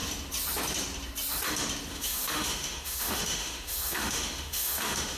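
Steam engine exhaust chuffing in a slow, even rhythm, a puff a little under once a second, over a steady low rumble.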